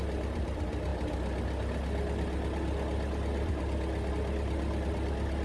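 1956 Massey Ferguson TO35 tractor engine idling steadily, with a valve tapping that the owner puts down to valves in need of adjustment.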